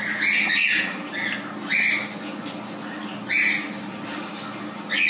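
Small dog making short, squeaky sounds, about six of them a second or so apart, over a faint steady hum.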